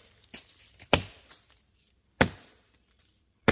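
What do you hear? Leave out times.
Forest axe chopping into a dead Virginia pine log to buck it in two.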